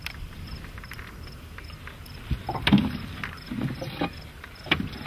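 Scattered light knocks and thuds of handling in a fishing boat, with crickets chirping faintly and steadily in the background.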